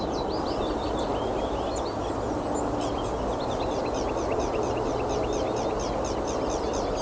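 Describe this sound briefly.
Small songbirds chirping and singing in quick, high notes, scattered all through, over a steady low rushing background noise.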